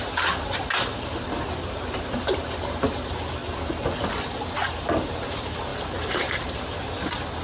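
Aquarium water trickling steadily, with a few short sharp clicks and knocks scattered through it.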